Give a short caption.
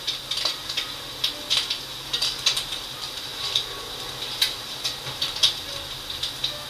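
Scrambled eggs and bacon frying in a skillet.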